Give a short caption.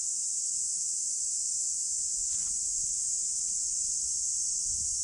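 Steady, high-pitched drone of a summer insect chorus, typical of cicadas.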